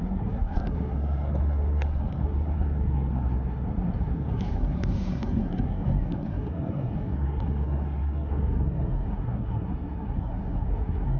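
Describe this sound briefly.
Steady engine hum and road rumble of a moving vehicle, heard from on board.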